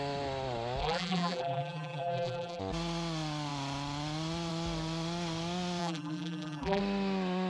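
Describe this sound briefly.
Two-stroke chainsaw running at high revs and cutting into an ash trunk, its pitch wavering and sagging as the chain loads up in the wood.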